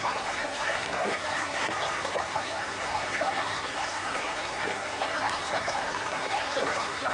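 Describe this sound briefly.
Aquarium filter running: water trickling and bubbling steadily, with a constant low electrical hum from the pump motor.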